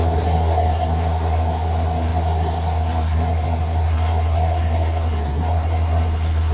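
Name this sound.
skid steer engine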